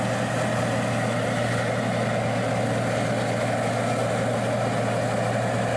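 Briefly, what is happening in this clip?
Gleaner R60 combine's diesel engine running steadily at an even speed, a constant low hum with no revving.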